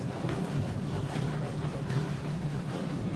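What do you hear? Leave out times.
Smeg DWAU157XT stainless dishwasher running a wash cycle: water sprays and sloshes inside the closed tub over a steady low pump hum, with small irregular splashes.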